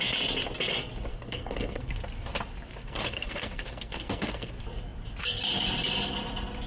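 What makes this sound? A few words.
charcoal briquettes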